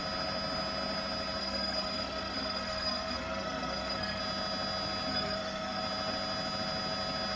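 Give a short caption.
Helicopter turbine engine: a steady, unchanging hum and hiss with several constant whining tones.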